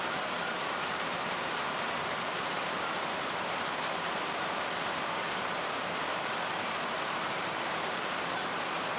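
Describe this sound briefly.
Rubber-tyred MR-63 metro car running at speed through a tunnel, heard from inside the car.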